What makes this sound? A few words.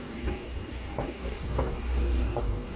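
footsteps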